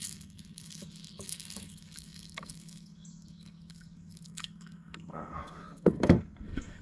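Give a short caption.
Birds chirping over a steady low hum, with handling noises and a few sharp knocks on a plastic fishing kayak.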